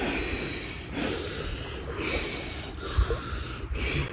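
A man breathing hard and forcefully, one sharp breath roughly every second, in the cold-shock gasping of sitting in near-freezing January river water. A voice starts near the end.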